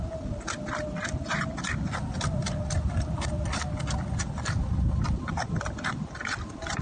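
Irregular small clicks and knocks of clam shells and stones being picked over by hand while gathering clams among shoreline rocks, over a low rumble of wind and a faint steady hum.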